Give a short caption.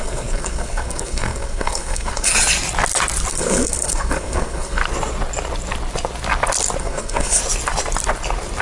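Close-miked eating of spicy cold noodles: slurping, biting and wet chewing, in a string of short mouth sounds.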